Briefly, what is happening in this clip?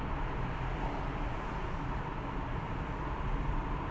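Steady road and engine noise of a car driving, with a steady tone running underneath.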